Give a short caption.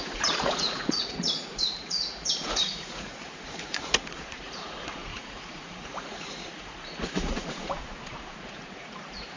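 Shallow stream water running steadily.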